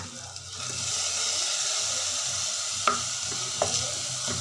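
Washed masoor and moong dal sizzling as it lands in hot onion-tomato masala in a pressure cooker, the hiss swelling about a second in. A few sharp knocks are heard as it is stirred.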